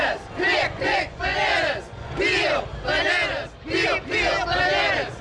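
A group of voices shouting a cheer together, in loud rhythmic bursts of syllables about twice a second.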